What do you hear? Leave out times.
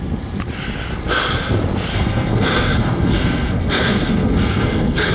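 A cyclist breathing hard and fast while climbing, trying to get his breath back.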